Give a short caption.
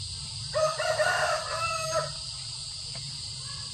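Insects drone steadily at a high pitch.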